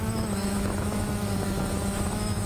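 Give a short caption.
DJI Phantom quadcopter's electric motors and propellers buzzing in flight, heard from the camera mounted on it. The pitch of the buzz wavers and shifts, and a thin, steady high whine runs underneath.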